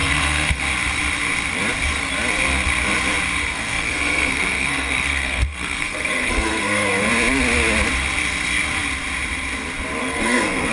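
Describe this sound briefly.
Off-road motorcycle engine running hard across sand, its pitch rising and falling over and over as the throttle is opened and closed.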